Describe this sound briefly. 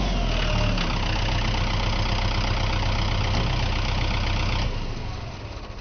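Tractor engine running under load, its speed rising and falling in steps.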